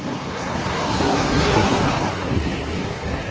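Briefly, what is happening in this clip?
Small waves breaking and washing up a sandy shore.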